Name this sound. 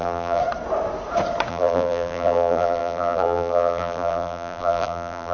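dog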